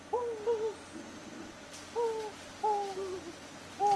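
A man hooting with pursed lips: about five short hoots, some in quick pairs, each rising and then dipping in pitch.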